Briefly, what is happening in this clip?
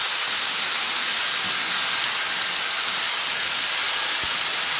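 N scale model train (Atlas ALP-45DP locomotive with multilevel coaches) running on track close by: a steady hissing rattle of wheels on rail with a faint thin motor whine.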